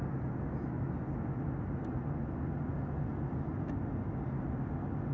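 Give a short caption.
Jet airliner cabin noise at a window seat. First the engines run on the ground with a steady whine.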